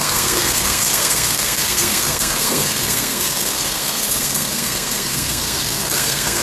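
Shallow oil sizzling steadily in a frying pan as stuffed dough rolls are laid in to fry.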